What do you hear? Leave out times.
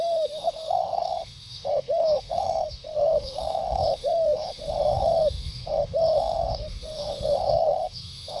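Spotted doves cooing.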